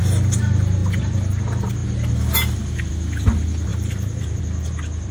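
Small clicks and crackles of balut eggs being peeled and eaten at a table, over a steady low hum. There is a sharp click about two and a half seconds in and a dull thump about a second later.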